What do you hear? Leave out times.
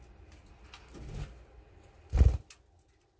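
Budgerigar pecking millet seed from a hand: scattered small beak clicks.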